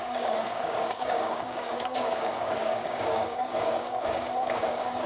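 Stainless-steel immersion (stick) blender running steadily at a constant pitch, puréeing chopped tomatoes and shredded coconut into a paste in a plastic jug. The motor stops abruptly near the end.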